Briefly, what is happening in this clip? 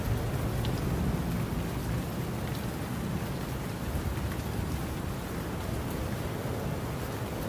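Heavy tropical downpour falling steadily.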